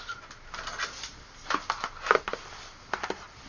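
Hand-handling noises on a desktop: scattered light clicks and rustles as a power lead is unwound and handled beside a plastic alarm clock, with a few sharper knocks about one and a half to three seconds in.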